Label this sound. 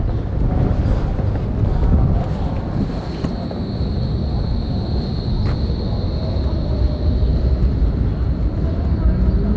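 rail vehicle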